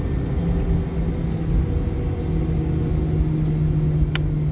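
Cabin noise inside an Airbus A321-200 on the ground: a steady low rumble with a constant low hum from the engines and rolling gear. A single sharp click comes near the end.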